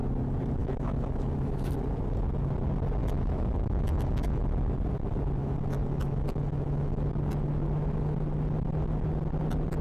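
BMW 120d's four-cylinder turbodiesel pulling hard at track speed, heard from inside the cabin as a loud, steady drone with road and tyre rumble; the engine note rises slightly about halfway through. Scattered sharp clicks sound over it.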